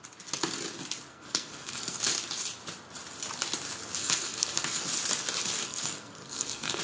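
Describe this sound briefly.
Black plastic wrapping being torn and crumpled off a cardboard parcel by hand, with cardboard flaps rustling as the box is opened. The rustles come irregularly.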